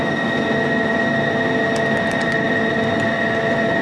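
Steady machine hum with a constant high whine from an idle CNC lathe, with a few faint clicks of control-panel keys being pressed about two seconds in.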